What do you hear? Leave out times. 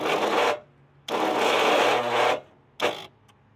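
Agway GT 1846 garden tractor's starter cranking the engine on a jump-starter pack's boost, in four short bursts.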